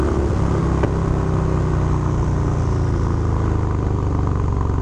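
Harley-Davidson Dyna Low Rider's air-cooled Twin Cam V-twin running as the bike rides along, holding a steady engine note. The engine is fitted with a Dynojet Power Commander fuel tuner, and the rider hears a deeper, throatier, gargling exhaust sound from it.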